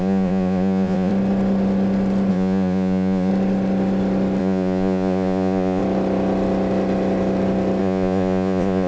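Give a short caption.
Detroit Diesel 12V71 two-stroke V12 in a 1973 Kenworth W-923, heard from inside the cab, running at a steady speed with an even drone. There are no shifts or changes in engine speed.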